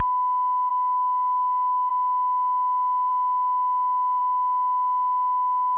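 Broadcast line-up test tone: a single steady pure tone, held unbroken after the brief end of a recorded voice announcement. It is the programme signal that fills the feed while the committee is suspended.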